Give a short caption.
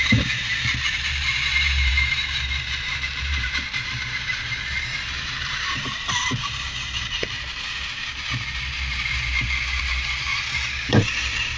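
TOMY FlipBot toy robot running on a wooden tabletop: the steady, wavering whir of its small electric motor driving a plastic gear train and worm drive, working again with its cracked gears repaired.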